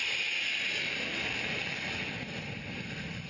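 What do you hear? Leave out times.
Jet fighter engine noise.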